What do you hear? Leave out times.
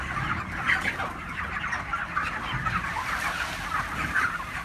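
A large flock of broiler chickens clucking and cheeping continuously, with many short calls overlapping.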